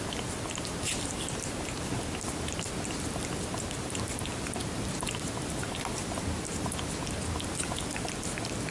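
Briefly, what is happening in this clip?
A cat licking and lapping a puree treat from a hand-held squeeze tube, heard as faint, quick, irregular wet tongue clicks and smacks, with a few louder smacks scattered through.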